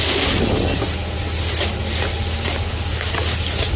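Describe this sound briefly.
Clear plastic trash bags rustling and crinkling as a gloved hand rummages through them, over a steady low hum.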